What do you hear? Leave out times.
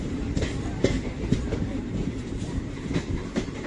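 Passenger train running, heard from its open doorway.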